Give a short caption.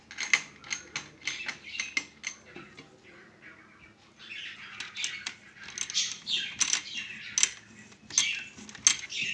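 Birds chirping again and again, mixed with many light metallic clicks and taps from a Peltier cooler's aluminium heat-sink bracket and screws being handled and pressed into place.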